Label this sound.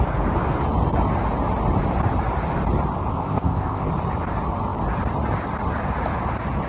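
traffic noise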